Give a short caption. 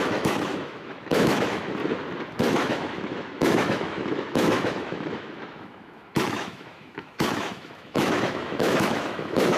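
Luypaers 8456 Asiatic Wildcat consumer firework cake firing shot after shot.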